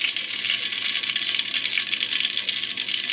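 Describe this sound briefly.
Hot oil sizzling and crackling as mini martabak pastries deep-fry in a pot.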